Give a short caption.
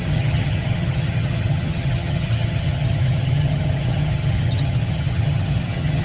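Safari jeep's engine running steadily under way on a rough dirt track, heard from inside the cabin as a loud, even low drone. A few short clicks and rattles from the vehicle body come through now and then.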